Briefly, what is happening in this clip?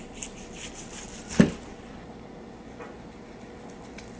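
Chef's knife slicing through boiled pork belly on a plastic cutting board: soft, squishy cutting sounds.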